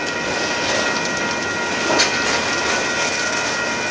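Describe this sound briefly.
Autorack freight cars of a manifest train rolling past on the rails: a continuous rumble and rattle with scattered wheel clicks. A steady high-pitched whine runs throughout.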